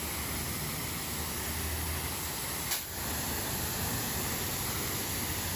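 Pressure-washer wand spraying water onto a car's paint: a steady, loud hiss, broken by a short click about two and a half seconds in. It cuts off suddenly near the end.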